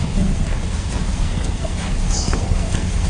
Triq It-Dejqa, Victoria, Malta - afternoon street ambience
Gozo island, Victoria, Triq It-Dejqa, afternoon ambience in a small street
(SD702 DPA4060)